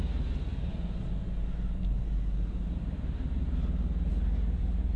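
The 1988 Chevrolet Suburban's engine idling steadily, a low rumble with a fine, even pulse.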